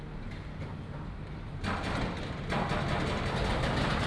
At the station square, Construction sound
Sanmin District, Kaohsiung City, Taiwan, 30 March 2018, ~09:00